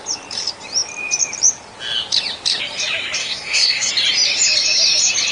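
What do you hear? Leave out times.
Long-tailed shrikes calling in courtship.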